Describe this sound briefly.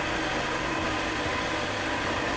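Ellis 1600 metal-cutting band saw running steadily: an even electric-motor hum with a constant mechanical hiss from the blade and drive.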